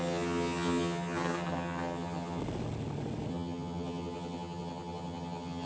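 Engine exhaust through a 3-inch pipe with a 4-inch ram-jet style tip, revved up for about a second and a half, then dropping back to a steady idle for the rest.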